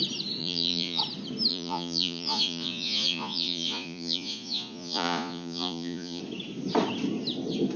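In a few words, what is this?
chopping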